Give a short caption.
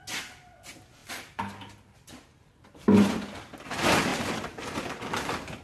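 Feed bags and containers handled with a series of knocks and thuds.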